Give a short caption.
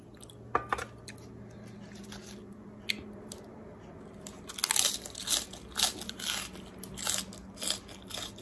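Close-up eating sounds: a crunchy mouthful, such as a lettuce wrap or fried chicken, being bitten and chewed, with many short crisp crackles and wet mouth clicks.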